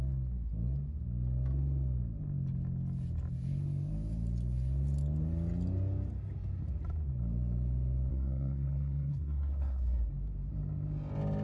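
Citroën C1 driven with the dB-killer baffle removed from its exhaust, heard from inside the cabin. The engine and exhaust note is loud, rising as the car accelerates and dropping at each gear change, with a short lull about five and a half seconds in.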